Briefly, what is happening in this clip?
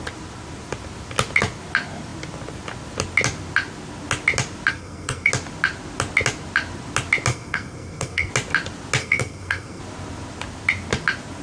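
Plastic buttons of a LEGO Spike Prime hub clicked over and over with the tip of a marker pen, mostly in quick pairs.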